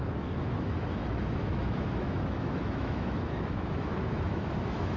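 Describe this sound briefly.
Layered ambience.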